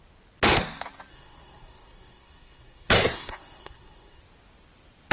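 Three AR-15 rifle shots, about two and a half seconds apart, each a sharp crack with a brief echo trailing off; the last falls near the end.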